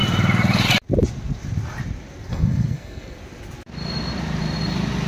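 Street background noise with a steady low hum of traffic, breaking off abruptly twice.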